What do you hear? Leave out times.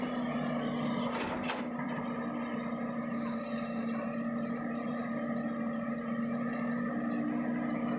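Komatsu hydraulic excavator's diesel engine running under load as it digs and swings, a steady drone.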